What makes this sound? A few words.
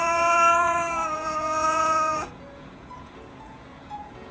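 cat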